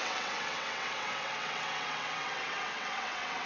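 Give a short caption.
Compound-turbocharged Cummins diesel in a Dodge Ram Mega Cab making a chassis dyno pull.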